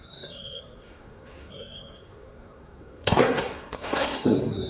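Studio flash heads beeping their recycle-ready signal: short high beeps, two just after the start, one about two seconds in and another near the end. About three seconds in, the camera and flash fire in a loud, sharp burst, then again a moment later.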